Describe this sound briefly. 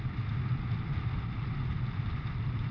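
Wind rushing over a helmet-mounted camera's microphone under an open parachute, a steady low rumble with three brief hissing gusts.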